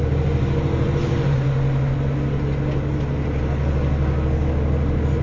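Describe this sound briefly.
Mercedes-Benz Citaro city bus engine idling steadily, a loud low drone.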